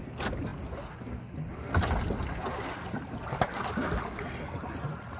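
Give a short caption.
Wind on the microphone and sloshing water, with a few sharp knocks against a wooden outrigger boat's hull as a diver in a wetsuit climbs aboard.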